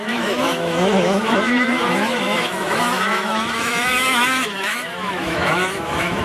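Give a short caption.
Several 1/5-scale Losi 5ive-T radio-controlled trucks racing, their small two-stroke petrol engines revving up and down together, with overlapping pitches that keep rising and falling.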